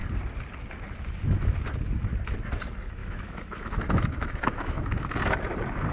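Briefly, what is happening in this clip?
Wind buffeting the microphone over the clatter of a Cube Stereo Hybrid 160 e-mountain bike ridden on a rough trail, with frequent knocks and rattles from the bike and tyres.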